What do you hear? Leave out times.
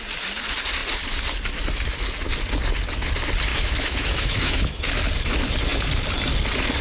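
Knolly Delirium mountain bike descending fast over rocky, leaf-covered singletrack. Wind buffets the camera's microphone over the rattle of the bike and the clatter of the tyres over rocks and roots, with frequent sharp knocks.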